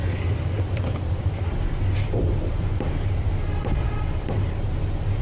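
Kitchen knife cutting an onion on a wooden cutting board: four sharp, unevenly spaced knocks of the blade meeting the board, with faint crisp slicing sounds between them, over a steady low hum.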